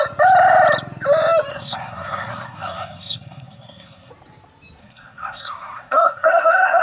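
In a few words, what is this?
chicken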